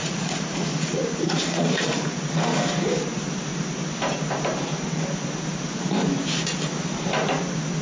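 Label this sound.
straw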